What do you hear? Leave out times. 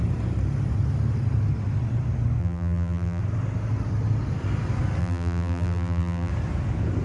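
Police escort motorcycles and convoy cars rolling slowly past close by, a steady low engine rumble.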